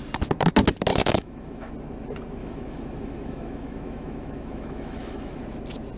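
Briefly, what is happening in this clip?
Mercedes-Benz Citaro G articulated bus's diesel engine idling steadily.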